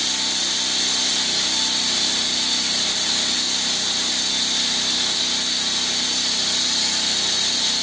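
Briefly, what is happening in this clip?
Band sawmill running steadily as its blade cuts lengthwise through a large log: a continuous motor drone with a high whine over it.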